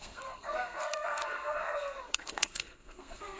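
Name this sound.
rooster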